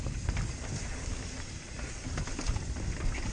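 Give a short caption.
Wind rumbling on a helmet camera's microphone over the rattle and knocks of a Rocky Mountain Slayer full-suspension mountain bike rolling down a rocky dirt trail, with tyres crunching over rock and gravel.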